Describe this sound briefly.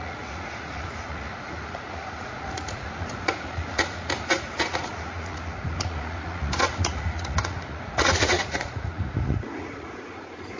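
Screwdriver and bolt clicking and tapping against the ceiling fan's metal downrod and motor mount as the downrod is fastened: irregular sharp metal clicks.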